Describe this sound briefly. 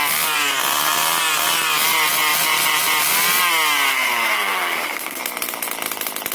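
Homelite ST155 string trimmer's two-stroke engine running loud and revving unevenly up and down at high speed, its throttle worked by hand at the carburettor because it has no throttle linkage.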